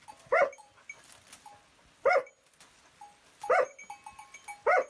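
A dog barking: five short, sharp barks about a second or more apart, the last two in quick succession.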